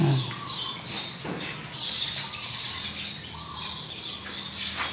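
Birds chirping and squawking in the background, many short, high calls overlapping on and off.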